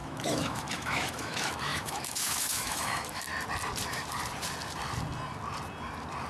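Irish Wolfhound puppy barking a few times with short, sharp sounds in the first couple of seconds, then scuffling and rustling about as it moves into garden plants.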